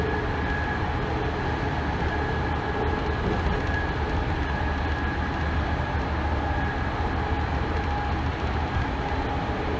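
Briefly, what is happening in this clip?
BART A2 rapid-transit car running at speed on elevated track, heard from inside its cab. A steady low rumble with a constant high whine over it.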